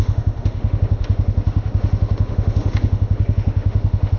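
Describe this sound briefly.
Royal Enfield motorcycle engine idling with a slow, even thump and a few light ticks over it.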